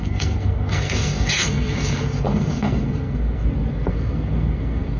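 Printed sticker sheet being handled and rubbed against a glass tabletop: a few short scrapes and rustles, the loudest about one and a half seconds in, over a steady low hum.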